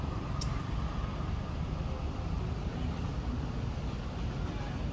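Steady low outdoor rumble with no clear events, with one faint click about half a second in; it cuts off suddenly near the end.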